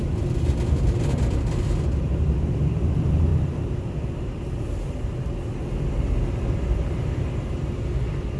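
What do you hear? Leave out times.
Steady low rumble in the cab of a GMC Savana cargo van with its engine running.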